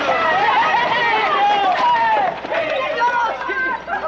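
Several voices calling out and talking over one another in excited greeting.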